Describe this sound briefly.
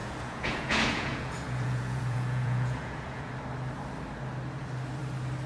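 Elevator sliding doors opening after the door-open button is pressed: a low steady hum from the door operator with clicks and rattles from the door hangers and gear.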